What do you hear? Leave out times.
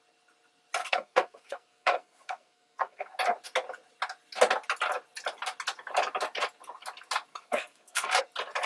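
Die-cutting embossing machine running a stack of plates and an embossing folder through its rollers: a run of irregular clicks and clacks, with short pauses.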